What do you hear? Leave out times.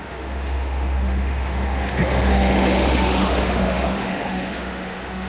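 A car driving past on the street.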